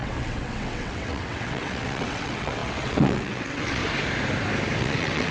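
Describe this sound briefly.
Street traffic noise with a panel van's engine and tyres passing close by.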